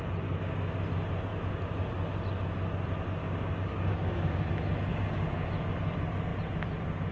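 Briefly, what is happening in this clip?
GMC Yukon SUV's engine idling with a steady low hum, running after being started from the key fob.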